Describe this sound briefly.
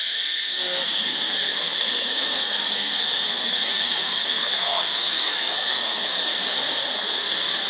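Steady, shrill chorus of insects in the forest, one high, even drone.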